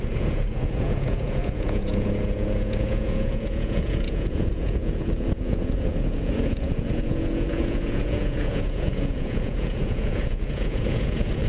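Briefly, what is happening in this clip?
2003 BMW 330i ZHP's 3.0-litre straight-six engine at full track-driving load, heard from inside the cabin. Its pitch rises and falls several times as it accelerates and comes off the throttle, over a steady heavy rumble of road and wind.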